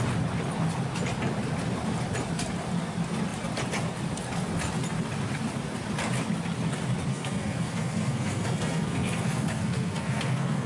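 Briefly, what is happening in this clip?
Ride on a 7¼-inch gauge miniature railway train pulled by a small diesel locomotive: a steady low engine drone, with the wheels clicking irregularly on the track.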